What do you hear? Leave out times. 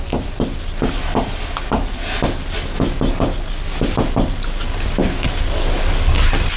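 Marker pen writing on a whiteboard.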